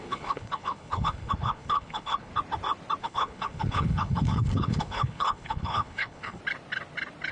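Chukar partridge calling in a fast, even run of short clucking notes, about five a second, that jump higher in pitch about five and a half seconds in. A low rumble on the microphone rises briefly around the middle.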